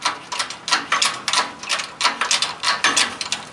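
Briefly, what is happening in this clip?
12-ton hydraulic shop press being pumped by hand: a quick run of sharp metallic clicks from the pump handle.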